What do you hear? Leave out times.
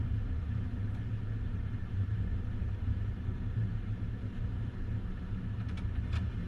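Steady low rumble of cabin noise inside a taxiing jet airliner's cockpit, from the idling engines and the aircraft rolling along the taxiway.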